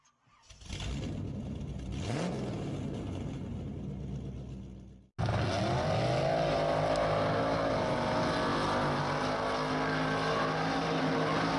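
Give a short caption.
Small-block V8 mud-racing trucks running flat out through a mud pit, their engines at high revs.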